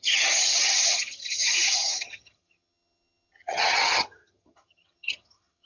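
Water hissing from a garden hose spray nozzle in short bursts as a handful of stones is rinsed, two longer bursts followed by a shorter one about four seconds in.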